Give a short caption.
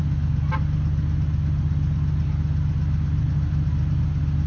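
Jeep Wrangler engine idling steadily close by, a low even drone.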